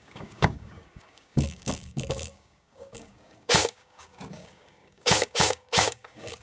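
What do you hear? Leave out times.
Airsoft gunfire.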